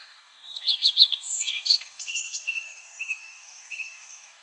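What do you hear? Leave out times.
Songbirds singing in a forest.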